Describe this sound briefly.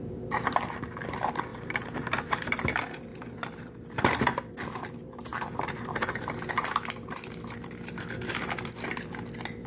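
A plastic Mini Brands capsule and its paper-lined segments being handled and peeled open: crinkling and small plastic clicks and taps.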